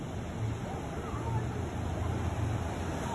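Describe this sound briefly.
Small waves breaking and washing up a sandy shore in shallow surf, a steady rush of water, with faint voices in the background.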